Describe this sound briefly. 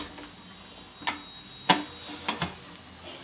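Aluminium Shri Ganga pressure cooker lid being fitted onto the cooker, with a series of short metal clanks and clicks against the rim as it is set and closed.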